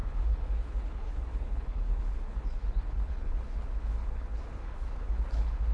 all the mornings of the ... - jan 15 2013 tue
Maribor, Slovenia, 15 January 2013